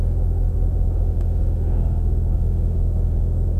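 Mitsubishi Lancer Evolution rally car's turbocharged four-cylinder engine idling steadily, heard from inside the cabin.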